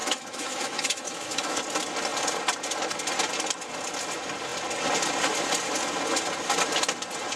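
Hail and heavy rain pelting a vehicle's roof and glass, heard from inside the cab: a steady hiss packed with rapid, irregular clicks and knocks of stones striking the car.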